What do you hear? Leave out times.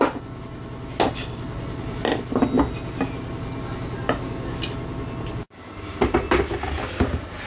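Glass jars being filled and handled.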